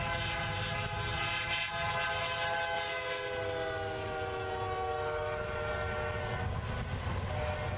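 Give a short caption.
Freight train locomotives passing close by with the air horn blowing.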